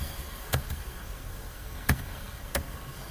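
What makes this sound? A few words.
computer keyboard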